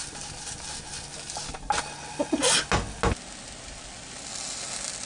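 Food sizzling and crackling in a frying pan, with a few sharp knocks about halfway through.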